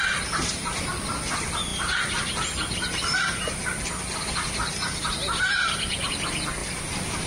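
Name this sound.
chicken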